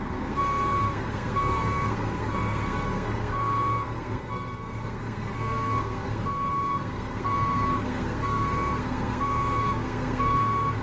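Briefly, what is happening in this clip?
Alarm beeper sounding steady repeating beeps while the Galbreath roll-off hoist is worked, over the Mack truck's diesel engine running.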